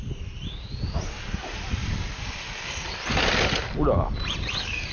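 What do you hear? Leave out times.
Brushless electric motor of a Team Associated Apex2 Hoonitruck RC car whining, its pitch rising and falling over and over as the throttle is worked. Heavy wind rumble on the microphone runs underneath.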